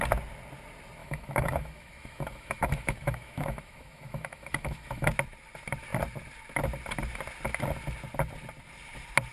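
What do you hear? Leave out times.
BMW F650GS Dakar's single-cylinder engine running while riding a rough gravel and dirt track, with frequent irregular knocks and rattles as the bike jolts over stones and ruts.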